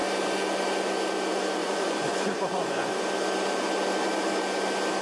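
Electric leaf blower running steadily, a rush of air with a constant whine, its nozzle blowing into the mouth of a Labrador that bites at the airstream.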